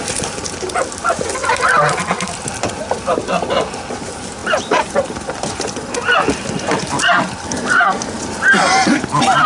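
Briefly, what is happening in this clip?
Domestic geese honking: scattered single calls.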